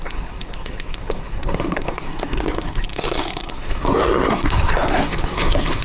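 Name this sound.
fish splashing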